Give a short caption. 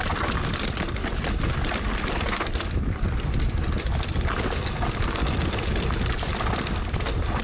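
A mountain bike descending a rocky trail, with wind buffeting the action-camera microphone in a steady low rumble, and tyres and frame clattering over rock in many quick knocks.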